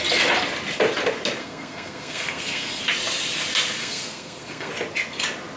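Small plastic items clicking and knocking with a rustle as they are handled in a plastic storage bin, about half a dozen sharp clicks spread through the stretch.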